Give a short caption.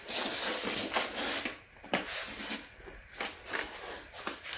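Plastic wrap crinkling and rustling as a foam packing block wrapped in plastic is handled, in irregular bursts.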